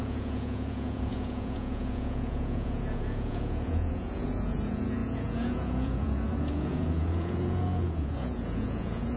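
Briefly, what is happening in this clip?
Dennis Trident 2 double-decker bus's diesel engine idling steadily, heard from inside the saloon, with light rattles and clicks from the bodywork.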